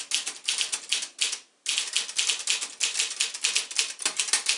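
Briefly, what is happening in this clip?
Brother Accord 10 (JP-7) manual portable typewriter being typed on steadily: a rapid run of typebar strikes and key clacks, broken by a few short pauses.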